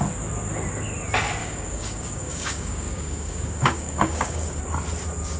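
Steady high-pitched insect buzz over a low rumble, with a few sharp knocks from road construction work, two close together about four seconds in and one near the end.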